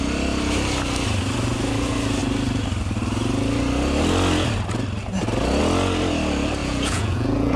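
Dirt bike engine heard up close from the rider's own bike, revving up and down on a slippery snow-and-mud trail climb. The revs drop briefly about four and a half seconds in and then pick up again.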